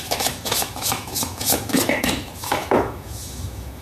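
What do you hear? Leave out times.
Tarot cards being handled and dealt onto a cloth-covered table.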